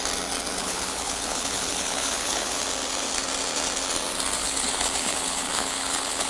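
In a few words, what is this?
welding arc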